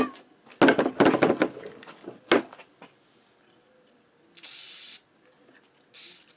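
Several hard clunks of tools being set down on a wooden workbench, then three short hisses of a WD-40 aerosol spraying penetrating oil onto a seized part of a Motobécane AV89 moped engine to free it.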